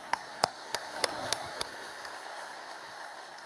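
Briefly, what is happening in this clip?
Audience applauding.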